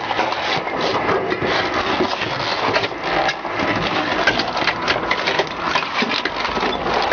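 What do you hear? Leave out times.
Twin-shaft industrial shredder tearing up car tyres on their steel wheels: continuous grinding and crunching, packed with sharp cracks and knocks as the cutters bite into rubber and metal.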